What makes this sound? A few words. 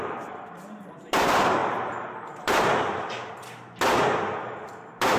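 gunshot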